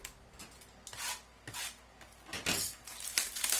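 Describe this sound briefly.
Cardboard trading-card hobby boxes being handled and stacked by hand: crinkling of their plastic wrap with about seven sharp knocks and rustles as the boxes are gripped and set down.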